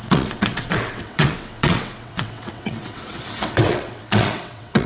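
Plastic windshield cowl panel of a 2012 Dodge Charger being pressed and tapped down by hand so its clips seat: a run of a dozen or so sharp taps and clicks, about two a second.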